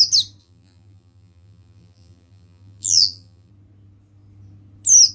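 Buxtoni white-eye (pleci) giving three short, high chirps about two to three seconds apart, each a quick downward sweep. The first is doubled.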